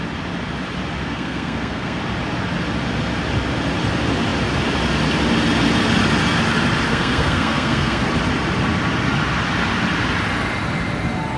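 NSW TrainLink Endeavour diesel railcar set running slowly past along the platform, its diesel engines humming under the rolling of the wheels. The sound builds to its loudest about halfway through as the cars go by, then holds steady.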